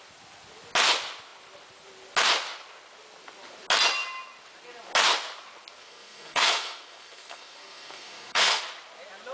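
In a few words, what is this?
handgun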